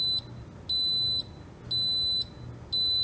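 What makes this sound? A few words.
pressure cooker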